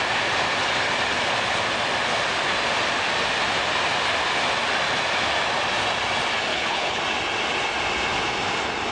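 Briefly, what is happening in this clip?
Long freight train of covered hopper wagons behind an electric locomotive, passing close by on the rails.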